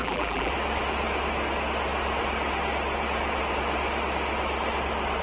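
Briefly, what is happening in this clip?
Steady low hum and hiss of a passenger train standing idle at a platform, its engine or on-board equipment running without change.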